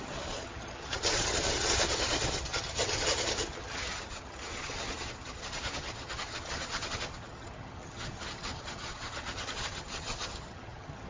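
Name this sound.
stretch wrap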